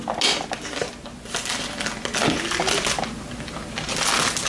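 Clear plastic shrink wrap crinkling as it is peeled off a smartphone box, in uneven spells of crackle that are loudest just after the start and again near the end.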